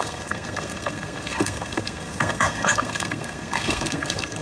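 Okra pods tipped from a bowl into a pot of sinigang broth, dropping onto the vegetables and pot: a handful of short, light knocks and clinks, most of them between about one and a half and three seconds in.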